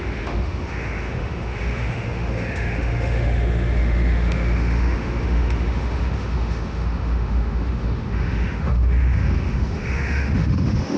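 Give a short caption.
Outdoor city street ambience.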